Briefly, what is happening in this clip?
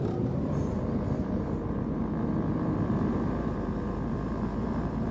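Interior running noise of a Class 172 Turbostar diesel multiple unit on the move: a steady rumble of its underfloor diesel engine and the wheels on the rails.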